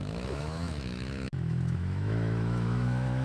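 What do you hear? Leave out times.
Pit bike engines revving up and down several times as the bikes ride and jump.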